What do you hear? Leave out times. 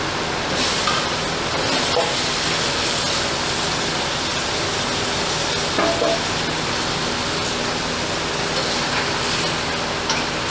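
Gravy simmering and bubbling in a stainless-steel kadai, with short bursts of sizzling as pieces of eggplant and sponge gourd go into the hot pan. A few sharp clinks of a metal spatula against the pan.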